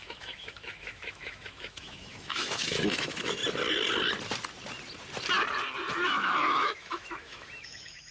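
Warthogs squealing in two loud bursts a few seconds apart, the sound of a male warthog driving off an intruding male.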